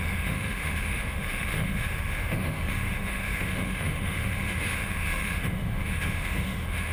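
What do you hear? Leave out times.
A 1951 Packard's straight-eight engine running, a steady low rumble heavily mixed with wind buffeting the outside-mounted camera's microphone.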